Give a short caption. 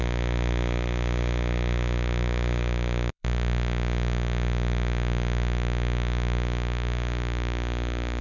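Steady low electrical buzz-hum with many evenly spaced overtones, a thin high whine and hiss, and no game sound.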